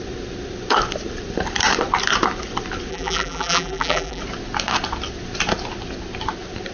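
Goldendoodle biting into a piece of carrot with a sharp snap of the jaws about a second in (a 'paku' sound), then crunching and chewing it, the crunches thinning out over the next few seconds.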